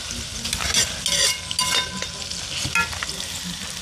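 Metal cookware clanking: several sharp metallic clinks and knocks of pot, lid and utensil, each ringing briefly, the loudest about three seconds in. A faint steady hiss of food cooking on the fire runs underneath.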